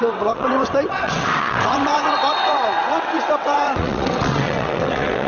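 A volleyball being struck hard during a rally: a few sharp smacks of the ball, echoing in a large indoor hall, with voices calling and shouting throughout.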